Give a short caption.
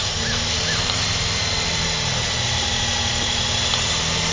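Lincoln LS stuck in snow and ice, its engine revving up and down as the driven wheels spin without grip, the tires giving a high wavering whine against the ice. A few sharp clicks come through, rocks and ice flung from the wheels hitting a car parked behind it.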